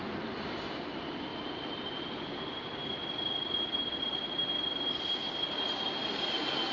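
Passenger train rolling slowly into the station, with a steady rumble of wheels on rail. From about half a second in, a single high, steady squeal from the wheels or brakes sounds over the rolling noise and holds to the end, loudest in the middle.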